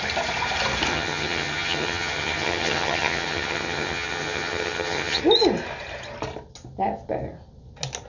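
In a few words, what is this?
water tap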